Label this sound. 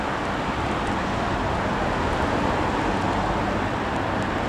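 traffic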